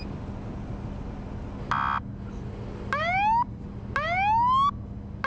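Police siren on a Ford Police Interceptor Utility sounded in short bursts: one brief buzzy blast, then three rising whoops, each a little longer than the one before.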